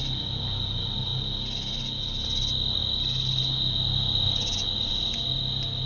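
Night insect chorus: crickets trilling in one steady, unbroken high tone, with another insect calling in short higher bursts now and then. A low hum swells and fades underneath.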